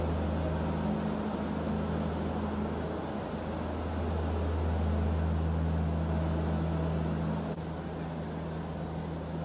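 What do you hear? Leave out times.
Steady low engine hum from a standing passenger train.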